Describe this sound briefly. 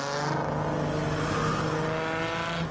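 Lowered cars' engines revving as they pull away.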